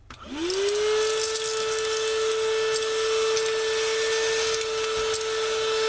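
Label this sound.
handheld vacuum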